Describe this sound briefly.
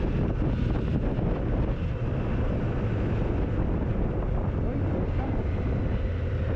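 Honda X4 motorcycle's inline-four engine under way, its pitch rising as it accelerates.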